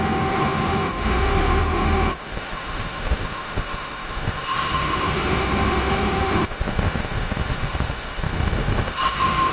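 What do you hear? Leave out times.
Sawmill band saw running with a steady whine while timber is fed through the blade.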